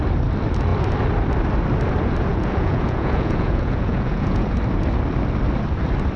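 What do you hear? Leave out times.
Steady wind rush on the microphone of a handlebar-mounted camera on a track bicycle riding at speed around a velodrome, heaviest in the low range.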